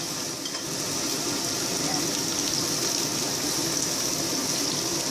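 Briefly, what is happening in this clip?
Diced pumpkin sizzling in hot oil in a frying pan, a steady frying hiss.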